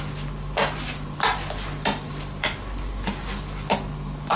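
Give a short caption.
Hands kneading and pulling a mass of glittery pink and white slime, the sticky slime making irregular squelching clicks and pops.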